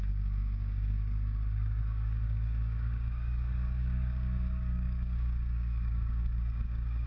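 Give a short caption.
Kawasaki W650 air-cooled parallel-twin engine running steadily while riding.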